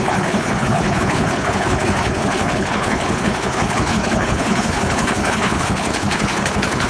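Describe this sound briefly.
Richpeace computerized multi-needle quilting machine running, its needles stitching in a fast, steady mechanical rhythm.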